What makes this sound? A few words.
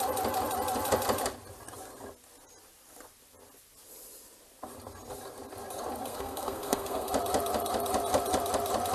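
sewing machine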